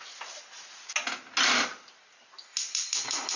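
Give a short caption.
Clear plastic food containers and their contents handled on a table: irregular light clicks and taps.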